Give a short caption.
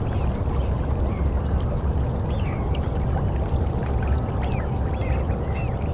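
Waterfowl calling now and then with short, curved calls over a steady low rumble.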